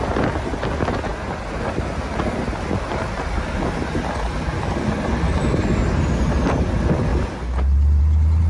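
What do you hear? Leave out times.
1956 Ford Thunderbird's V8 under way, with wind and road noise throughout.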